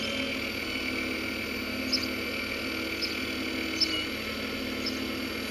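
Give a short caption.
Radio-controlled Hitachi Zaxis 870 LCH scale hydraulic excavator working: its pump and drive motors give a steady high whine whose pitch steps as the boom and bucket functions change.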